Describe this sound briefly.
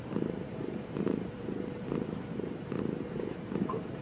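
Tabby-and-white domestic cat purring while it is stroked under the chin and cheek, the purr swelling and easing with each breath.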